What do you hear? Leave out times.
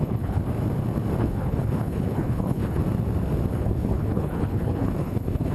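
A motorcycle riding at low speed: its engine running steadily under a constant rush of wind noise on an uncased handlebar-mounted action camera's microphone.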